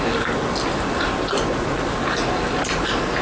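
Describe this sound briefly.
Metal spoon clinking and scraping against a small ceramic bowl, with chewing between the clinks.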